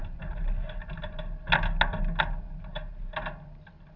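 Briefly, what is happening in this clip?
Hy-Tek Hurricane 103 ultralight being wheeled by hand with its engine off: the tube-and-fabric airframe rattles and knocks irregularly over a low rumble of the wheels rolling.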